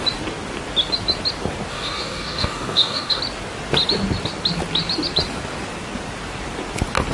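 Baby chick peeping faintly in quick runs of short, high cheeps, three to five at a time, stopping about two-thirds of the way in. A single sharp click near the end.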